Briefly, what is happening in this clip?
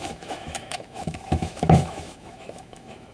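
Plastic wrapping of a trading card box and its packs crinkling and tearing as it is handled and opened, in irregular bursts with a few sharp clicks.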